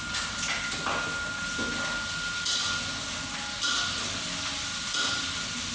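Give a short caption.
Commercial kitchen work sounds: a steady low hum with a faint high whine, broken by four sharp clatters of dishes and utensils being handled at the prep counter.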